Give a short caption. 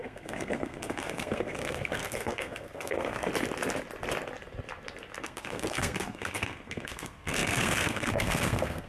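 Sealing wrap being torn off a boxed perfume and crumpled in the hands.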